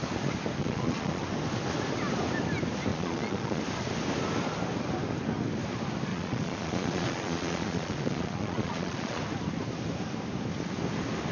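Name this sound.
ocean waves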